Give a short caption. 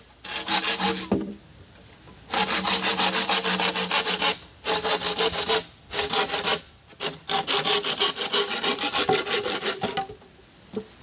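Wood being sawn by hand.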